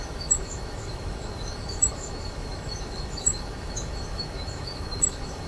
Tathra: Night insects/birds/amphibians